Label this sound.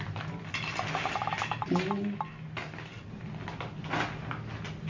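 snack pouring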